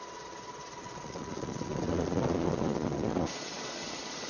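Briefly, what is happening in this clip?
Navy MH-60S Seahawk helicopter running steadily, its turbine and rotor noise filling the sound.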